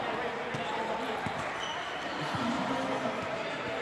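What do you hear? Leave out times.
Balls being hit and bouncing on the floor of a large sports hall, a few scattered echoing thumps over the steady chatter of many young people's voices.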